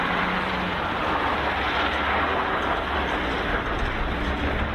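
Heavy Shacman dump truck driving on a quarry dirt road: a steady low engine rumble under an even wash of noise.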